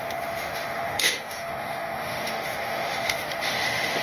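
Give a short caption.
Load Master Legacy rear-loader garbage truck running at the hopper: a steady hum and whine with scattered knocks and clatters.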